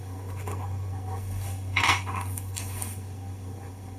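Pen scratching faintly on paper while a small circle is drawn, with one short click about two seconds in, over a low steady hum.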